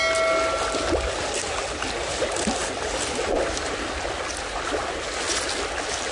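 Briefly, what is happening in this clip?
Stream running steadily beside a few sharp snips of scissors cutting wild garlic stems.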